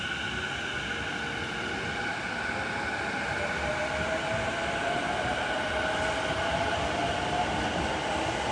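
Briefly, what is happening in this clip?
JR Keiyo Line electric commuter train accelerating.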